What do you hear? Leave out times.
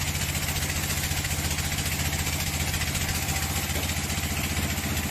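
Band sawmill running steadily, its blade cutting lengthwise through a large hardwood log over a low, even drone from the mill's drive.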